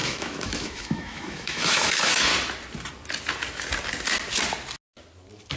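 Gift wrapping paper tearing and crinkling as it is pulled off a cardboard box, with the loudest burst of tearing about one and a half seconds in.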